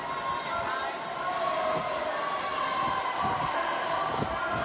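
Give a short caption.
Crowd of spectators in an indoor pool cheering and shouting, cheering on swimmers racing, with many voices overlapping in sustained yells.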